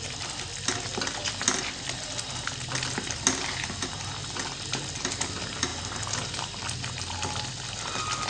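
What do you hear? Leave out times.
Chicken, yogurt and spice masala sizzling in a pan of hot ghee as they are stirred with a wooden spoon: a faint, steady crackling hiss full of small pops. It is the bhuna stage of a chicken karahi, frying the mixture until the ghee separates.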